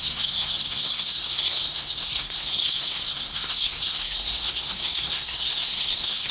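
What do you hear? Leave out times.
Small battered fish deep-frying in hot oil in a wok, a steady sizzle.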